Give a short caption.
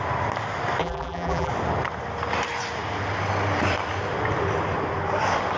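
Ice hockey skates scraping and carving on the ice close to the net, with several sharp clacks of sticks and puck.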